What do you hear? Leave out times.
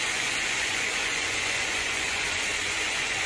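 A band sawmill's blade running through a dry teak log, making a steady, hissing saw noise.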